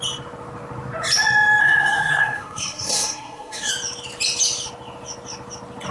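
Mouth sounds of eating noodles: chewing and lip smacks heard as short clicks throughout. About a second in, a bird's long held call lasts a little over a second, dipping at the end, and is the loudest sound.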